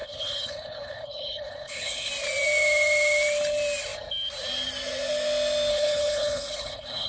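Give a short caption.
Small electric motors of a radio-controlled model excavator whining steadily.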